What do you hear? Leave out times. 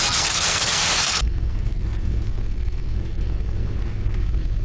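Loads of crushed ice rushing down a chute into a fishing boat's hold: a loud, steady hiss.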